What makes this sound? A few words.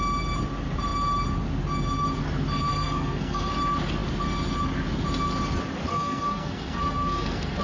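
backup alarm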